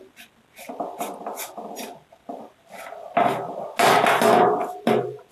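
A rod-rest fork being worked through a hole in an aluminium bracket on a metal board: light scraping and clicking at first, then several louder metallic knocks with a brief ring, about three to four and a half seconds in.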